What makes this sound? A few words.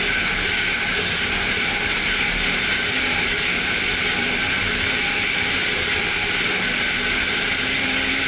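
snowmobile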